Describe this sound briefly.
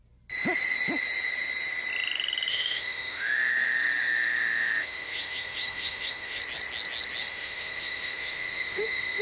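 Tropical rainforest chorus of frogs and insects: a steady high trilling drone.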